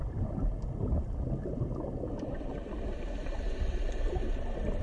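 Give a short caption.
Underwater sound picked up by a diving camera.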